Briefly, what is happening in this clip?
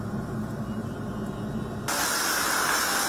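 Muffled, steady rumble of vehicle engines in a flooded underpass.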